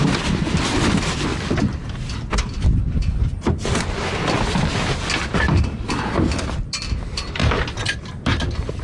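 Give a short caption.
Irregular clanks, knocks and rustling from a small trailer sailboat's rigging and gear being handled.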